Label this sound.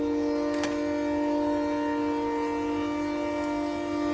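train horn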